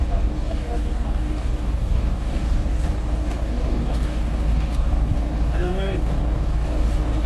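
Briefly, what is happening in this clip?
SUV engines crawling slowly over a muddy, rocky track, a steady low rumble that grows a little louder as the lead SUV, a Kia Sorento, pulls close past.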